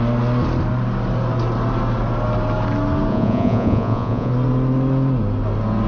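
Straight-piped BMW M4 F82's twin-turbo straight-six (AWE non-resonated track exhaust) running at low revs with a loud, steady drone. Its pitch creeps slowly up, then drops slightly a little over four and a half seconds in.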